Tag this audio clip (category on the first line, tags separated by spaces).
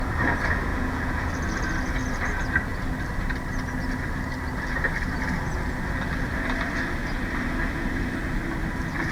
Soundscapes > Nature
alice-holt-forest artistic-intervention nature phenological-recording data-to-sound sound-installation Dendrophone natural-soundscape raspberry-pi modified-soundscape soundscape weather-data field-recording